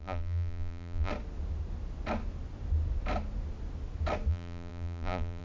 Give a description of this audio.
On the second floor, Clock sound, Zoom H6 M/S